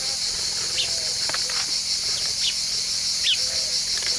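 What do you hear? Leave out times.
Cicadas buzzing in a steady, unbroken high drone. Scattered short rustles and a few brief high chirps come and go over it.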